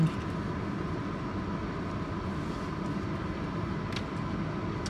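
Steady hum inside a parked car's cabin, with the car's engine and air-conditioning fan running. A short hum of a voice comes just after the start, and a couple of faint clicks near the end.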